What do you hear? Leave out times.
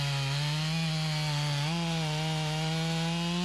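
Stihl 500i two-stroke chainsaw running at full throttle through a large oak trunk, its pitch dipping and recovering again and again as the bar loads up in the cut.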